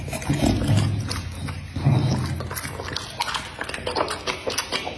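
A bully dog chewing food with wet smacking of its lips and tongue, and snorting breaths through its short nose between the chews. It is a run of sharp smacks and clicks that tails off near the end.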